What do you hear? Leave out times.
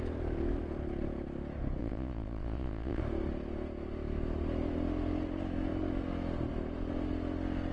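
Enduro dirt bike engine running under load on a trail.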